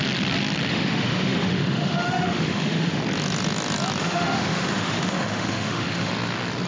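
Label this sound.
dirt bike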